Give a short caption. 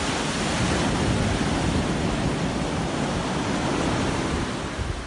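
Surf washing up a sandy beach.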